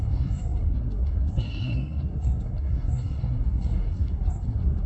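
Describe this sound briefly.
Small birds chirping in short, scattered calls.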